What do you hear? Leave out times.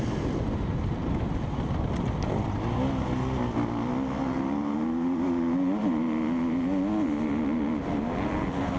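KTM EXC-F 250 four-stroke single-cylinder enduro bike heard from on board, accelerating hard off a race start and riding at full throttle. The engine note climbs and drops back again and again as the rider revs through the gears.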